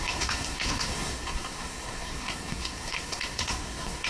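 Commodore PET keyboard being typed on: a quiet, irregular run of key clicks as a sentence is typed.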